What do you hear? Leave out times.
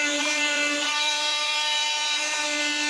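Handheld rotary power-carving tool running at a steady high whine, its bit grinding into wood. The whine breaks briefly a few times as the bit bears on the wood.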